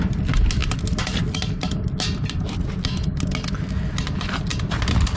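Damp firewood crackling inside a closed homemade steel tent stove: irregular sharp pops and snaps, several a second, over a low steady rumble.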